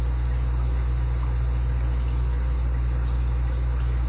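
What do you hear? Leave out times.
Steady low hum, with a few faint small ticks of a lock pick working the pins of an Abus 83AL50 brass padlock.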